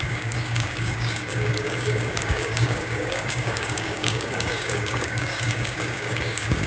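Baghrir batter cooking in a pan: faint scattered ticks and pops as bubbles burst and open holes across its surface, over a low steady hum.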